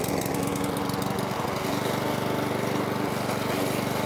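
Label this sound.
lawn mower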